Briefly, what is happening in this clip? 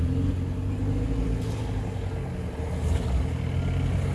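Off-road vehicle's engine running and revving under load, its pitch stepping up and down.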